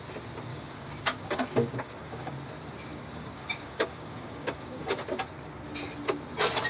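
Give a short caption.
Irregular light metallic clinks and knocks of hand tools and loose parts being handled during a golf cart tear-down, over a steady low hum. They come singly and in short clusters.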